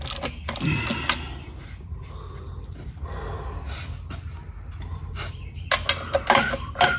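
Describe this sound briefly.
Hand ratchet clicking in quick runs as it turns the bolts fastening a Mopar A833 four-speed transmission to the bellhousing.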